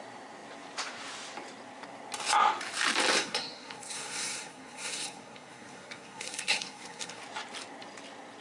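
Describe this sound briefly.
Kitchen knife thinly slicing a Japanese long onion (negi) on a cutting board.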